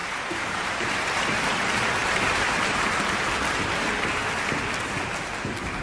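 Audience applause, a dense patter of clapping that swells and then dies away near the end.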